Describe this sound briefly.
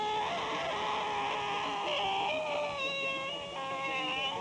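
A man's long, drawn-out scream as he falls from a height.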